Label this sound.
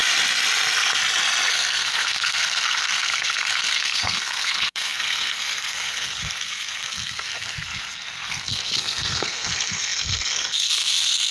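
frying fish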